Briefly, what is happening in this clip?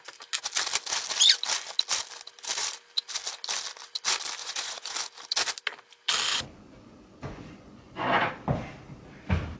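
Irregular crinkling, rustling and clicking of smoothie ingredients being handled: a plastic bag of frozen fruit and items knocked into a blender jar.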